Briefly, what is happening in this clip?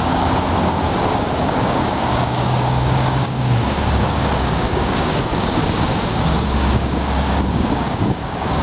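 Traffic on a wet road: the steady hiss of tyres on rain-soaked asphalt and the low hum of passing buses and cars, with wind on the microphone.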